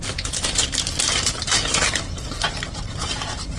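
Plastic candy packaging handled: a quick run of crinkles and clicks, densest between about a half and two seconds in, then a few lighter ticks.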